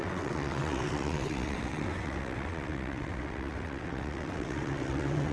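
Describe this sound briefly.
City road traffic: vehicle engines running with a steady low hum over road noise.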